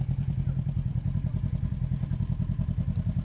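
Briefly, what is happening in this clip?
Polaris RZR 1000 side-by-side's engine idling steadily.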